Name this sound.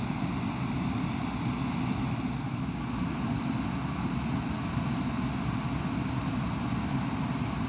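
aircraft engine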